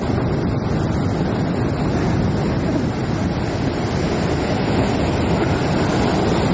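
Ocean surf breaking and washing up a beach, a steady rush of waves.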